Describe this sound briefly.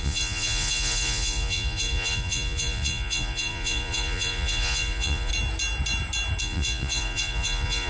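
Norfolk & Western 611 steam locomotive and its passenger train rumbling past.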